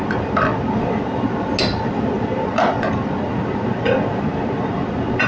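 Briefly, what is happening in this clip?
A metal spoon clinking now and then against a glass cooking pot.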